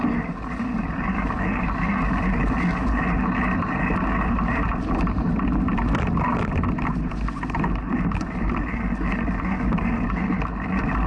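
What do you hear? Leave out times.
Mountain bike rolling over a dry, leaf-covered dirt trail, heard through a bike-mounted camera: a steady, loud rumble of tyres and frame vibration with scattered rattling clicks.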